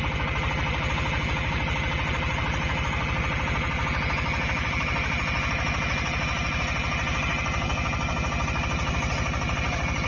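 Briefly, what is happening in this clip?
DH150 portable water well drilling rig running steadily with its engine under load, turning the first drill pipe forward as it drills down. The engine has an even, fast firing pulse that holds throughout without revving up or down.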